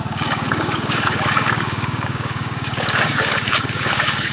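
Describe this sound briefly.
Hands splashing and sloshing through a shallow muddy puddle while groping for fish, with many small splashes.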